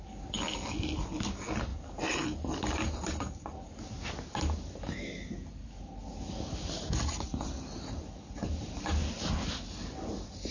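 Hands handling the parts of a Hill MK4 hand pump as it is assembled on its base: scattered light clicks, knocks and rustles of the fittings being handled.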